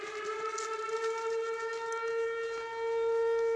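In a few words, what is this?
siren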